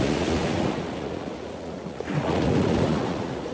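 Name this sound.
wind and waves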